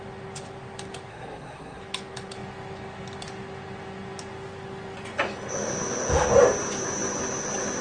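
DIY CNC mill at rest with a faint hum and a few light clicks, then its spindle starts a little past halfway through for a rigid-tapping cycle, with a short heavy jolt about a second after starting and then a steady running noise carrying a high electrical whine.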